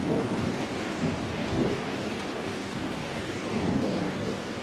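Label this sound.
thunderstorm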